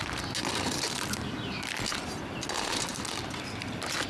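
Metal serving tongs clicking and scraping against the hard shells of cooked crabs and the plate as the crabs are stacked: an irregular scatter of short clicks and rustles, a few each second.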